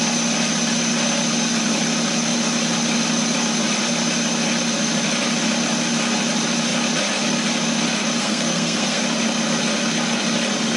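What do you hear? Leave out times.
Metal lathe running steadily, its spindle turning a large round collet-chuck blank: an even motor and gearbox hum with a faint high whine.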